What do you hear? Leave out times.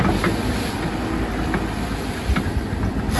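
CAT 311F excavator's diesel engine running steadily under hydraulic load while its grapple saw works through brush, with sharp cracks of branches snapping now and then.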